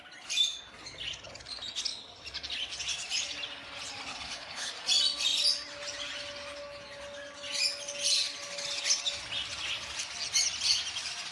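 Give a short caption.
A large flock of budgerigars packed in stacked shipping crates, chattering continuously with many overlapping chirps and squawks.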